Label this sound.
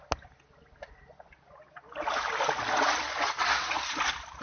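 water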